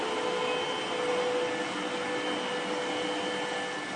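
Twin-screw extruder pelletizing line running: a steady mechanical drone with a few constant tones over an even hiss.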